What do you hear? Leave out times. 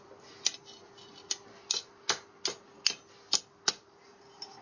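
Hand hammer striking a steel rod on a steel block used as an anvil, forging a bodkin arrowhead.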